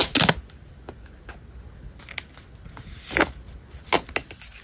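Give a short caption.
Apple AirPods Pro cardboard box and its paper packaging being opened and handled: scattered light clicks and short rustles.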